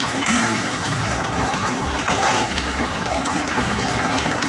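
Thick curry gravy bubbling as it simmers in a pan, with a spatula stirring through it at the start.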